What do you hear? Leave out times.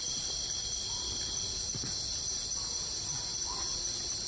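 Steady chorus of crickets and other forest insects, a continuous high-pitched buzz, with faint scattered clicks and taps.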